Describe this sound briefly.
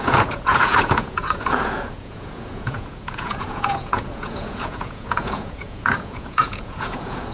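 Hands handling a Bosch AL 60 DV 2425 charger's circuit board and black plastic housing with a screwdriver: scattered sharp plastic clicks and knocks, with bursts of scraping and rattling.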